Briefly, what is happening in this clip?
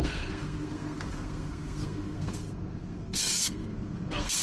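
Trade Tack spray adhesive hissing out in a long run of short bursts, around twenty of them.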